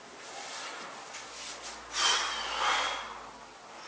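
A man breathing forcefully as he exerts himself, with two loud breaths about two and three seconds in.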